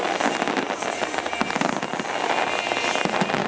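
A fireworks display going off in a dense barrage, with many pops and bangs overlapping without a break.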